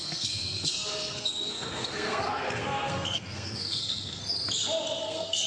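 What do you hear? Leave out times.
Live pickup-style basketball game in a gym: the ball bounces on the hardwood court, sneakers squeak in short high chirps, and players' voices call out now and then.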